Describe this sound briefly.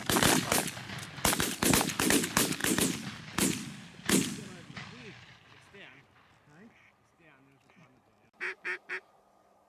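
Two rapid volleys of shotgun fire from several hunters.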